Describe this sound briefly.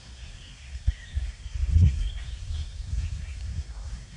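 Chirping calls of birds and frogs.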